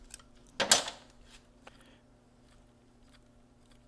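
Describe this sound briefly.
Small ratchet wrench clicking as it backs out the bolt holding the timing cup on the cam.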